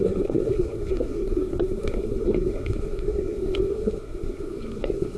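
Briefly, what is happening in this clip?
Underwater sound while snorkelling: a steady muffled hum with bubbling and scattered clicks.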